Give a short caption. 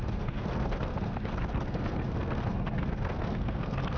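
Heavy wind buffeting on the microphone of a rider-mounted camera at cruising speed, over the steady drone of a touring motorcycle's engine, with no change in pace.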